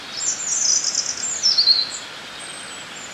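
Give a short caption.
Small birds chirping and calling: many short, high chirps and quick falling whistles, scattered irregularly, over a faint steady hiss.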